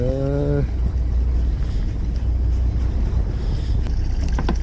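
Steady low rumble of the fishing boat's engine, with wind noise on the microphone. A short voiced sound with rising pitch comes in the first second, and a few light clicks come near the end.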